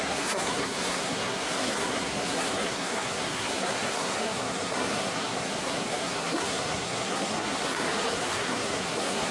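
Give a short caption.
The Alcantara river's water rushing steadily through the gorge, with brief splashes here and there.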